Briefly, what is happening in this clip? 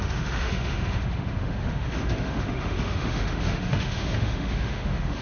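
Empty Norfolk Southern coal cars rolling past, steel wheels clicking over the rail joints over a steady low rumble.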